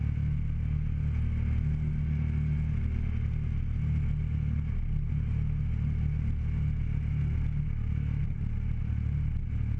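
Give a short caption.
Motorcycle engine running at a steady road speed, heard from a camera mounted on the bike.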